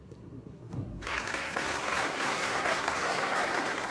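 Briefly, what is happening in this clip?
Audience applauding.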